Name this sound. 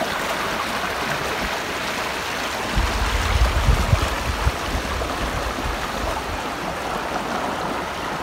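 river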